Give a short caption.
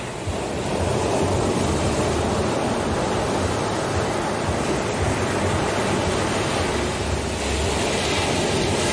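Ocean surf.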